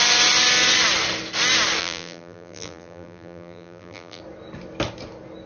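Small cordless electric screwdriver running in two bursts, about a second and a half and then half a second, driving out a screw from a drill's motor brush housing. A few light clicks follow as the parts are handled.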